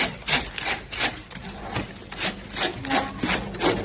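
A head of napa cabbage is rubbed up and down a wooden hand grater, and the metal blade shreds the leaves. Each stroke is a short rasping scrape, about three a second and a little uneven.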